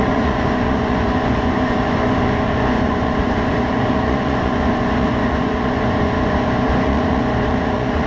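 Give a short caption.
Wake boat's inboard engine running steadily under way, mixed with the rush of water churning in its wake.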